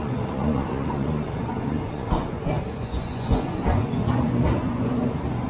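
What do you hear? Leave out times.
Overnight passenger sleeper train pulling in along the platform, its carriages' wheels running over the rails with a steady rumble and irregular clicks and knocks.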